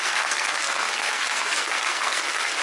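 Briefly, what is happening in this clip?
A large audience applauding steadily for nearly half a minute.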